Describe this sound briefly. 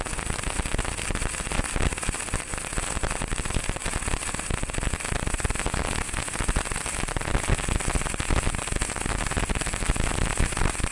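MIG welding arc crackling steadily and without a break as a bead is run on 2 cm thick steel plate.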